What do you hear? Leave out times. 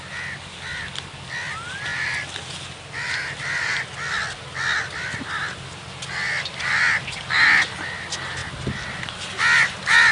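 Crows cawing over and over in short calls.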